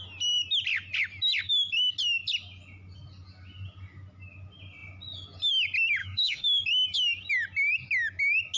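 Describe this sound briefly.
Oriental magpie-robin singing.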